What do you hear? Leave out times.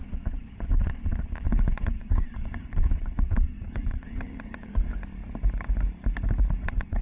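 Motorcycle riding over a rough, rocky dirt track, heard from a camera on the bike: a low rumble of engine and wind, broken by a constant run of irregular knocks and rattles as the bike jolts over stones.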